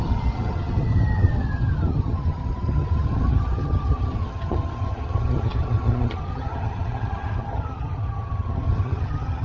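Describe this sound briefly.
Caterpillar 950H wheel loader's diesel engine running under load and revving as it works sand: a deep, continuous rumble with a whine above it that rises and falls in pitch with the revs.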